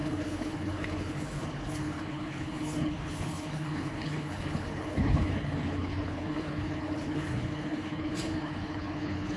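A steady low machine hum, with a single dull thump a little past four and a half seconds in.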